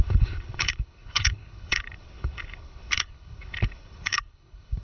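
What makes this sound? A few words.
camera handling noise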